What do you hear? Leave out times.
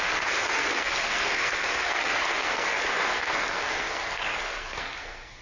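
Congregation applauding as the orchestra finishes a piece.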